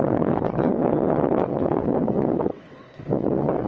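Wind buffeting the microphone, a steady rush that drops out briefly about three seconds in.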